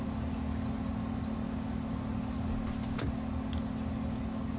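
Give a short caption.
Steady low machine hum in the room.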